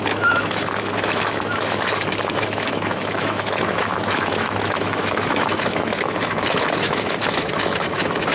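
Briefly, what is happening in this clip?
E-bike tyres crunching and rattling over a rough, rocky trail, with many small knocks and clatters as the bike jolts over the bumps.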